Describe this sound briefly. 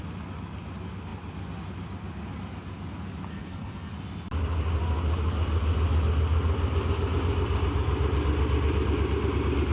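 Diesel locomotive passing.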